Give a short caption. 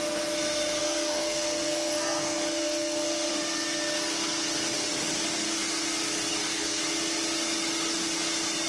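A CNC router's spindle spinning a circular saw blade, giving a steady high whine over a loud, even machine hiss.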